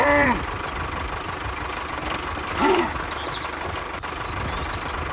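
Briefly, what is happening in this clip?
Engine of a toy walking tractor chugging steadily.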